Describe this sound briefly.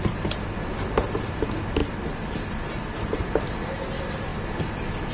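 Waffle batter sizzling on the hot plates of an electric waffle maker.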